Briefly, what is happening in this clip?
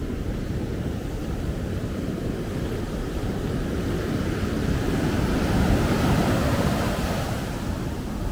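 Heavy, storm-driven ocean surf breaking, with foamy water washing up the beach.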